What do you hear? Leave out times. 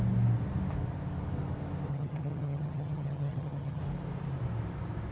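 Low, steady engine rumble from a motor vehicle running nearby.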